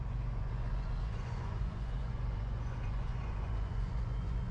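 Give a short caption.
Semi truck's diesel engine heard from inside the cab.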